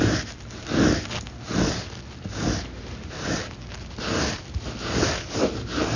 Sound effects > Human sounds and actions
SNOWMisc footsteps snow MPA FCS2
footsteps in the snow
footstep, step, snow